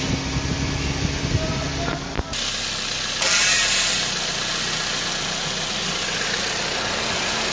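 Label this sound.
car engine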